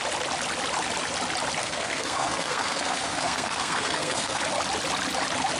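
Dry paintbrush dragged in strokes across canvas, a faint steady scratchy rustle.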